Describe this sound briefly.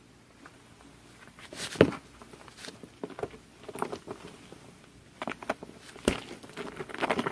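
Ferrets scampering and scuffling on a woven rag rug, the rug rustling and shifting.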